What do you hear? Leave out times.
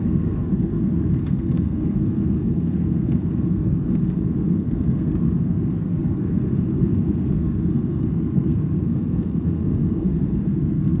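Cabin noise of a Boeing 737-800 climbing after takeoff: its CFM56-7B turbofan engines and the airflow make a steady low rumble.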